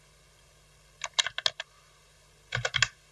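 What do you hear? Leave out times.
Computer keyboard typing in two short bursts of quick keystrokes.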